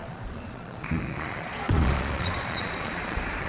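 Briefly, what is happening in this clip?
Busy table tennis hall, a steady hum of background noise with scattered small clicks of balls being played.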